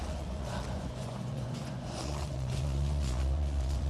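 A steady low mechanical hum runs throughout, with faint irregular footsteps on the ground.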